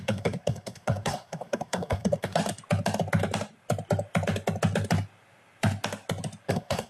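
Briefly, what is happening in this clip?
Typing on a computer keyboard.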